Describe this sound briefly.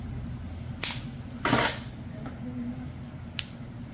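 Metal pedicure tools (probe and nail nippers) working at an ingrown big toenail: a handful of short sharp clicks and scrapes.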